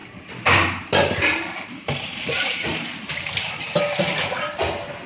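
Metal spatula clattering and scraping against a wok while stirring noodles in simmering broth, the broth sloshing. Two loud knocks about a second in, then steady stirring with smaller taps.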